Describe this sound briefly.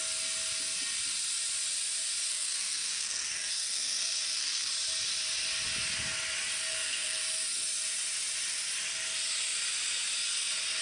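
Norfolk and Western 611's steam blowing hard from the open cylinder cocks on both sides of the 4-8-4 steam locomotive: a loud, steady hiss with a thin steady tone beneath it.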